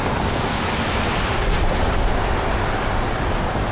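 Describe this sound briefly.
Steady hiss of city street traffic, tyres running on wet, snowy roads.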